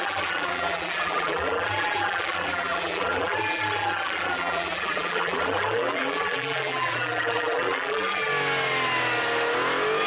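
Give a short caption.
Mini One's 1.2-litre three-cylinder turbo engine, heard with the bonnet open.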